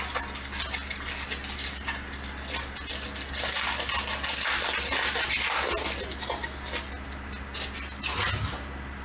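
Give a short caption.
Plastic wrapper of a pack of trading cards crinkling and tearing as it is opened by hand.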